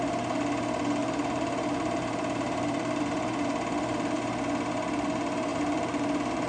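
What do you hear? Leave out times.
8mm film projector running: a steady mechanical hum and whir from its motor and film mechanism.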